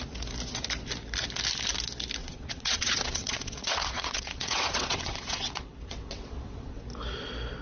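A plastic trading-card pack wrapper being torn open and crinkled: a dense run of crackling tears and crinkles through the middle that dies down about five and a half seconds in.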